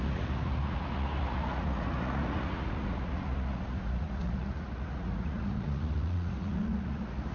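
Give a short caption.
Street traffic: cars passing one after another in slow swells.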